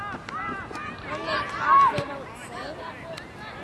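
Several voices shouting and calling out from the sideline, overlapping one another, loudest about two seconds in.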